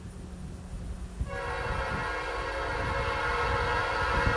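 Air horn of an approaching Norfolk Southern freight train, led by an SD70ACe locomotive, sounding one long multi-note chord that starts about one and a half seconds in, over a low rumble.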